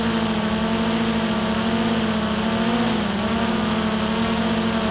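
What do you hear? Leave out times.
A drone's electric motors and propellers whining steadily in flight, heard close up from the camera on the drone itself; the pitch wavers slightly now and then as the motors adjust.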